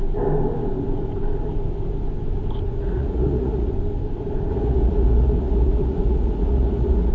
Senheida, Latvia, abandoned watertower
Abandoned metallic watertower. Recorded with geophone